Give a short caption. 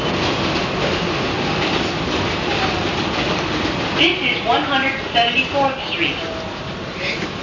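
Kawasaki R110A subway train heard from inside as it runs along elevated track.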